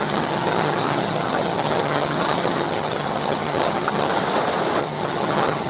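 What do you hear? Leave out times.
Heavy thunderstorm rain pouring down, a dense steady hiss with a low rumble underneath from the storm gusts.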